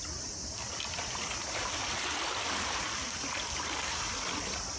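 Pool water sloshing and churning as a hippopotamus moves just under the surface, swelling to its loudest about two seconds in.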